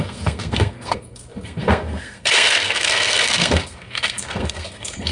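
Dog eating dry kibble from a plastic slow-feeder bowl: the pieces clatter and knock against the plastic in quick, uneven clicks. A hiss of noise lasting a little over a second comes about halfway through.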